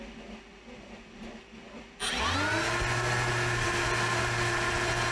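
Small brushless drone motor with a three-blade propeller spinning up about two seconds in: a rising whine that levels off into a steady, loud whirring hum. The freshly fitted prop is out of balance and sets the thrust stand vibrating.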